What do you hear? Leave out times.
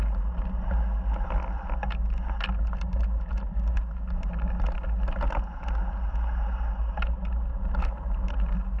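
Mountain bike riding downhill on a gravel singletrack: a steady heavy rumble of wind buffeting the camera's microphone, with frequent clicks and rattles from the tyres on loose stones and the bike jolting over the rough trail.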